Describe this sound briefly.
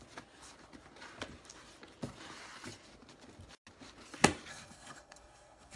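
Hands working at a cardboard shipping carton bound with tight plastic strapping: scattered taps, scrapes and rubbing on the cardboard and straps.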